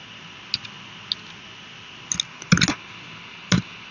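Keystrokes on a computer keyboard as a filename is typed, slow and uneven. There are faint single taps about a second in, then a quick run of several keys just before the three-second mark and one more near the end.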